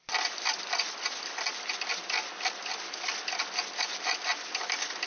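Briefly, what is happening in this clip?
Hand carving tool cutting texture into the side of a cherry bowl.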